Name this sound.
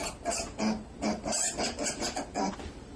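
puppy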